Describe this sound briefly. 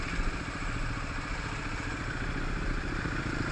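Enduro dirt bike engine running under throttle on a rough trail.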